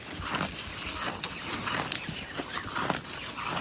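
Water buffalo chewing and tearing at sweet potato vines and leaves: an irregular run of crunching and snapping clicks.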